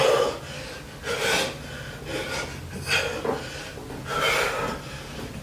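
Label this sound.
breathing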